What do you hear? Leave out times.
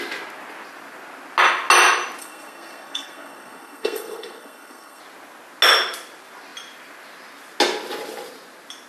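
Glass bowls knocking and clinking against a stone countertop and fruit pieces tipped into a plastic blender jug.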